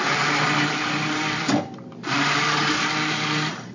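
Hand-held immersion blender running in two bursts of about a second and a half each, with a short pause between, puréeing thick vegetable soup in a glass bowl.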